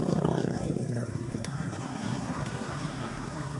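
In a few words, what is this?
vehicle engine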